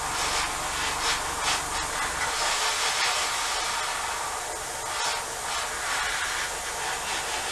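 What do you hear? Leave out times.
Steady hiss with soft, scratchy rubbing strokes that come in clusters: a small tool scrubbing the top coat of paint on a plastic scale model to chip it back over hairspray.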